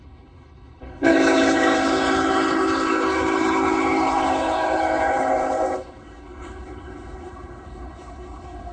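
Locomotive air horn sounding a chord of several notes in one long blast of about five seconds, starting and stopping abruptly, followed by the steady rumble of a passing train.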